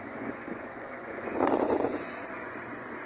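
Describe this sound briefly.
A motor vehicle running, loud in long surges with quieter stretches in between.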